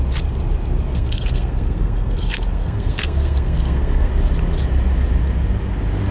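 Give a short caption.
A cat eating cooked rice from a plastic tub close to the microphone: a few sharp clicks and scrapes of its mouth against the plastic, over a steady low rumble.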